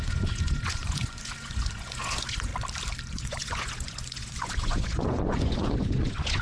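Water splashing and sloshing in a muddy swamp, with crackling clicks. A heavy low rumble, like wind buffeting the microphone, grows louder from about four and a half seconds in.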